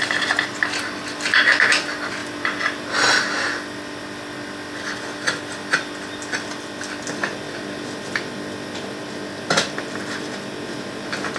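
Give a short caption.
A knife cutting through a cheesecake on a plate.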